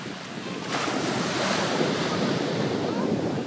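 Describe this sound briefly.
Sea surf.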